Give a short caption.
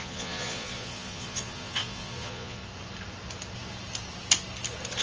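Light metallic clicks and clinks as cam bolts are fitted into the steel cam gear and a wrench is handled.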